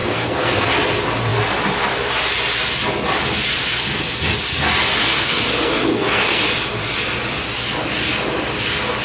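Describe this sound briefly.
Steady hiss of rushing air with a faint high whine running under it.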